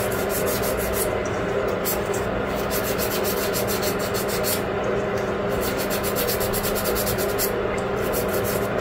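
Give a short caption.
A sanding stick rubbing along the seam of a plastic model car tire, a steady light scratching of small strokes. A faint steady hum sits underneath.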